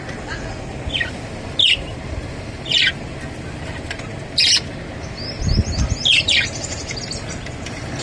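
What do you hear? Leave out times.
Budgerigars chirping.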